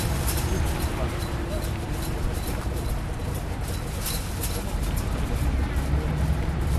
Albert Park
This is the sound of a metal fence clanging against its metal frame because of the wind .........
Auckland, New Zealand